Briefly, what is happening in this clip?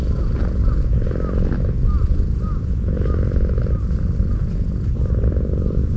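Tortoiseshell cat purring steadily while being stroked.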